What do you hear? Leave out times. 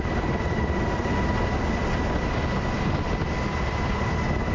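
Helicopter heard from aboard in flight: a loud, steady rush of rotor and engine noise with a constant high whine over it.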